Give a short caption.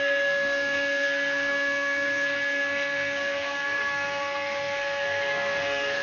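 CNC wood shaper spindle running at high speed with a steady whine while its profile cutter mills the curved edge of a wooden knife-handle blank. The tone shifts a little a few times as the cutter bites into the wood.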